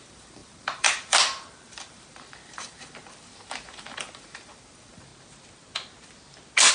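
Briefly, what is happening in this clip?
Scattered sharp clicks and knocks of Steadicam arm and sled hardware being handled and fitted together.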